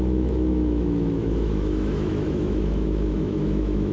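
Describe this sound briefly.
Kawasaki ZX-25R's high-revving 250 cc inline-four running through an aftermarket R9 exhaust.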